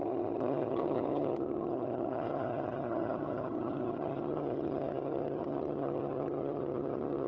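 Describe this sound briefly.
Yamaha TW200 single-cylinder trail motorcycle engine running under way, its note rising and falling with the throttle.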